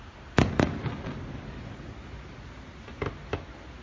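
Aerial fireworks shells bursting: two sharp bangs about half a second in, a couple of smaller pops right after, and two fainter bangs a little past three seconds in, over a steady low background hum.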